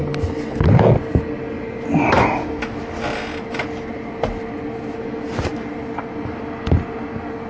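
A few scattered sharp knocks and clatters over a steady hum, the loudest a quick cluster about half a second in, then a scraping clatter a little later and single clicks near the end.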